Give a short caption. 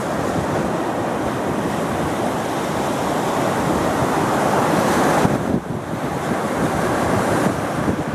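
Ocean surf breaking and washing up a sandy beach.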